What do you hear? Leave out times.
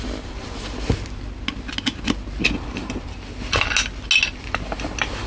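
Screwdriver clicking and scraping against the metal end housing of a shaded-pole fan motor, prying at the shield that holds its sleeve-bearing bushing. Scattered sharp metallic clicks.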